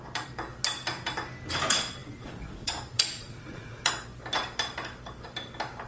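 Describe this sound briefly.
Irregular metallic clicks and clinks of a hand tool on the garage door's spring rod hardware as a fastener is being loosened.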